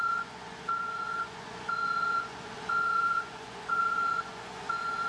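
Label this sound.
boom lift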